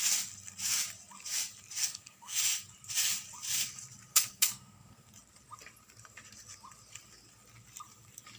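Rabbits munching and tugging at leafy greens in a plastic crate: a rhythmic rustling crunch, two to three strokes a second, for about four seconds. Then two sharp clicks in quick succession, then only soft scattered ticks.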